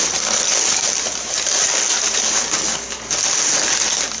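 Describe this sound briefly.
Crumpled newspaper packing rustling and crinkling as it is pulled and torn out of a cardboard box.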